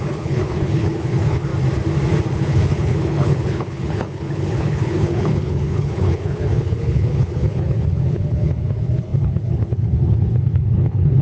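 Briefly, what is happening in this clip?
Boeing 777-300ER's GE90-115B engines and runway rumble heard from inside the passenger cabin during the takeoff roll: a deep steady rumble.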